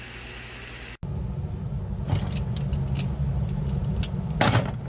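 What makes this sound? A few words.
metal hardware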